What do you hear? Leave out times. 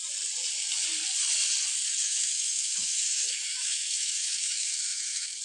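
Chicken tikka skewers frying in butter in a grill pan over low gas.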